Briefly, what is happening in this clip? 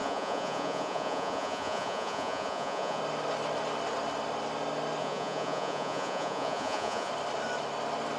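Tractor diesel engine running steadily under load, driving a rear-mounted rotary tiller that churns through grassy soil.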